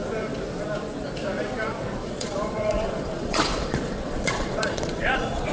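Badminton rackets striking a shuttlecock during a rally: one sharp, loud hit about halfway through, then two quicker, lighter hits, over the murmur of a busy sports hall.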